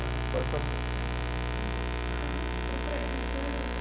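Steady electrical mains hum with faint, indistinct voices in the background.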